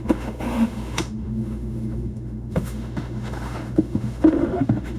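Hands opening a cardboard trading-card box, sliding out its inner tray and lifting out a plastic card case: scattered light clicks, taps and a brief rustle, with a sharper knock about four and a half seconds in.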